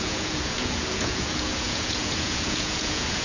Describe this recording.
distant churchbells, a barrier tape around a small area rattles in the wind. (tech: SD702 2xNT1a)